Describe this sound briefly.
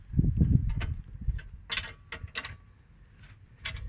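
Steel ring spanner clinking against a bolt and the steel stair frame as a stair stringer is bolted up, with scattered sharp clicks and rustling.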